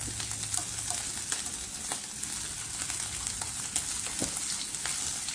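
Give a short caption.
Diced pancetta sizzling and crackling in a hot nonstick frying pan with a little olive oil, a steady hiss dotted with small pops as its fat renders out.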